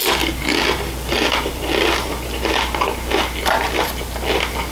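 Close-up chewing of crunchy tortilla chips from pulled-pork nachos: a run of irregular crisp crunches, about two or three a second.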